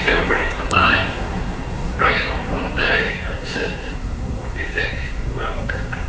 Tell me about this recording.
the steve henshaw gold cup 2022 ... 600 group one practice ... dpa 4060s clipped to bag to zoom h5 ... red-flagged then immediate start ...